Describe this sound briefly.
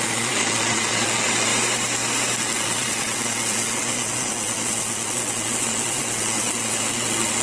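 Laser tattoo-removal machine running during treatment: a steady, blower-like whir over a low hum.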